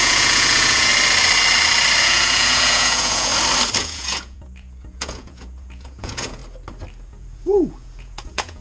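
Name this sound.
drill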